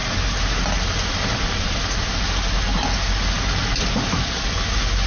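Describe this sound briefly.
A milk-and-sour-cream sauce sizzling in a frying pan while a pot of ramen boils, a steady frying hiss.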